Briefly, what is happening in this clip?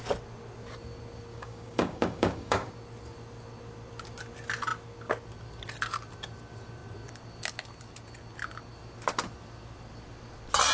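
Eggs being cracked and handled against stainless steel bowls: sharp taps and metallic clinks at irregular intervals.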